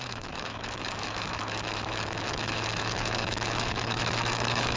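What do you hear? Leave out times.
Motorcycle engine running at road speed, heard from the moving bike with heavy wind rush over the microphone.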